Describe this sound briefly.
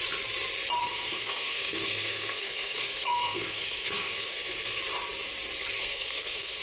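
Chopped onion, potato and green chilli sizzling in hot oil in a pressure cooker, with a metal ladle stirring and now and then clicking against the pot.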